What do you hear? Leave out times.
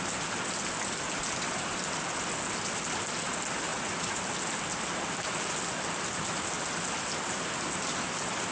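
Steady rainfall: an even hiss of rain with many small drop ticks, unchanging throughout.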